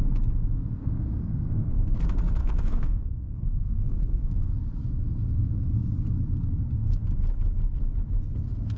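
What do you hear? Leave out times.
Hyundai Creta's 1.5-litre four-cylinder petrol engine and tyres under way on the road, a steady low rumble with scattered light clicks and knocks.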